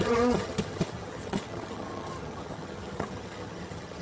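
Honeybees buzzing over an open hive. The buzz is louder in the first half second, and a few sharp knocks come through it, the loudest about one and a half seconds in.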